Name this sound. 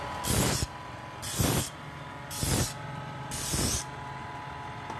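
disc sander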